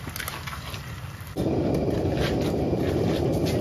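A few light clicks and knocks, then about one and a half seconds in a steady sizzle starts suddenly and keeps going: diced pike and eggs frying in a hot cast iron pan.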